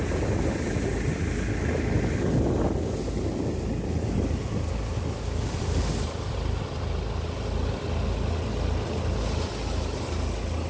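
Tractor-driven multicrop thresher running steadily under the tractor's engine, with a constant low hum and a noisy rush as dried crop plants are fed into it.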